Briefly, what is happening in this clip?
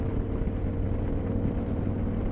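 Cruiser motorcycle engine running steadily at road speed, its pitch drifting slowly up and down with the throttle over a heavy, steady low rumble.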